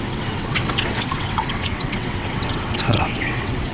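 Light handling noises from a caught fish held in a cloth: scattered small clicks and a soft knock about three seconds in, over a steady background hiss.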